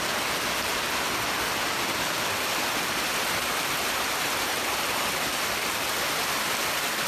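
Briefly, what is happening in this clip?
Rushing water of a rocky river running over small rapids.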